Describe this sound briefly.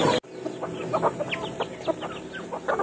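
A flock of chickens clucking.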